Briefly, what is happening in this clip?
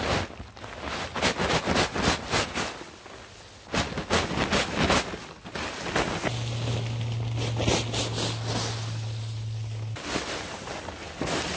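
Irregular crunching footsteps on dry leaves and the crackling rustle of a full paper leaf bag being carried.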